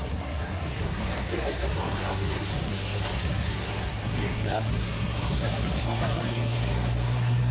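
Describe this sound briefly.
A motor vehicle engine running at idle close by: a steady low hum that grows gradually louder, with people talking quietly over it.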